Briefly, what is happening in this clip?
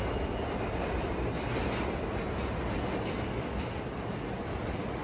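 NYC Subway R160 train pulling out of an underground station and running past along the platform: a steady rumble of wheels on rail.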